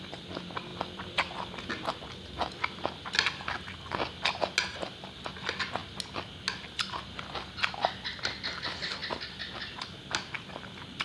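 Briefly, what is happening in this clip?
Close-miked eating sounds: slurping spicy instant noodles and chewing, with crisp crunching bites of raw cucumber among many irregular wet clicks and smacks.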